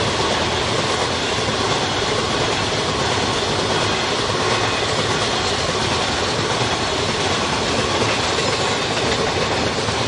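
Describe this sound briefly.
Long freight train of open wagons rolling past close by, a steady rumble of wheels with clickety-clack over the rail joints.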